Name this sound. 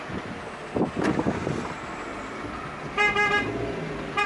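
car horn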